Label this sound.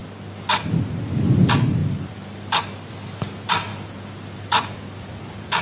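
ticking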